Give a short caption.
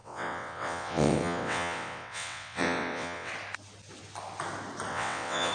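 Table tennis rallies: a celluloid ball clicking off rubber-faced bats and the table top in an irregular series of sharp pings, each with a short ringing tail in the hall.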